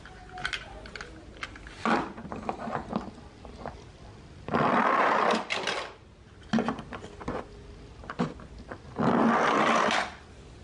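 Small plastic toy vehicles rolling fast down a ramp, their wheels making a loud rolling noise twice, each time for about a second. Scattered clicks and knocks come between the runs.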